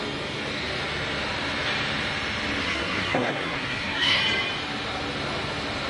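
Plastic injection moulding machine running with the mould clamped shut: a steady mechanical drone, with a sharp knock at the start and another about three and a half seconds in, and a brief high squeal just after.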